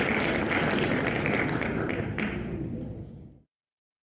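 Recorded crowd applause with cheering voices from the Wheel of Names app's winner celebration, fading out steadily and dropping to silence about three and a half seconds in.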